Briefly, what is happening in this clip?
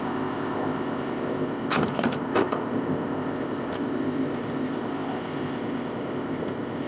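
Berlin S-Bahn class 480 electric train standing at the platform with a steady hum from its equipment.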